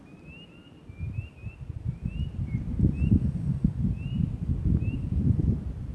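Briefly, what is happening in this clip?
A chorus of spring peepers calling.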